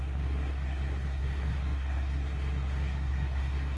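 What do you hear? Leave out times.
Semi truck's diesel engine idling: a steady low drone that holds an even level throughout.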